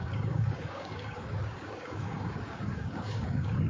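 Shallow river running over stones: a steady rush of flowing water.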